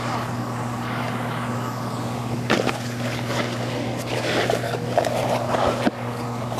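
Rubber pond liner rustling and scraping as it is pushed into the gaps between wooden pallets, with a sharp knock about two and a half seconds in. A wheelbarrow rolls up with a rumbling scrape shortly before the end. A steady low hum runs underneath throughout.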